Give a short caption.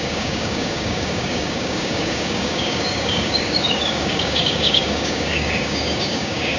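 Steady outdoor background hiss at the water's edge.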